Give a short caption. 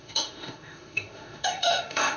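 A small plate clinking and knocking against a round metal baking tray as it presses down shredded kadayıf pastry: a few sharp clinks.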